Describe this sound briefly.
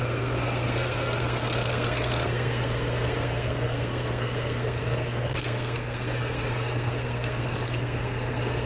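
Steady low hum of a running kitchen appliance with a noisy hiss over it while instant ramen cooks on the stove, broken by a few light clicks and clinks.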